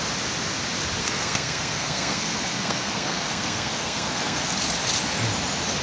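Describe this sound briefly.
Steady, even rushing noise of the outdoors, without rhythm or change.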